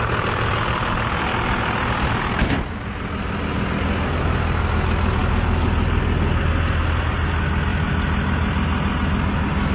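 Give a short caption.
A 12-valve 5.9 Cummins turbo diesel running steadily at high idle, held up by a throttle cable pulled from a switch in the cab.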